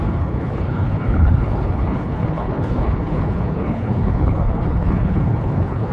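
Steady low rumble of city ambience with distant traffic, without any distinct firework bangs.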